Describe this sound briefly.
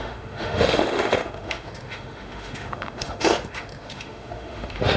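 Close-miked eating sounds: rice and curry chewed and slurped, eaten by hand, coming in several wet bursts.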